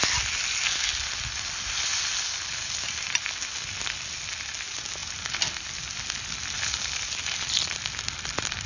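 Sirloin steak sizzling in a black iron frying pan, the sizzle slowly easing off. A few light clicks come from a knife and fork against the pan as the steak is cut.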